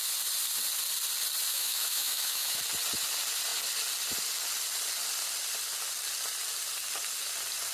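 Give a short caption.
Water squirted onto a hot Blackstone griddle among frying shrimp, hissing and sizzling loudly as it flashes to steam.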